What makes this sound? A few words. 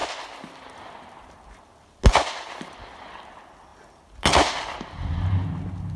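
rifle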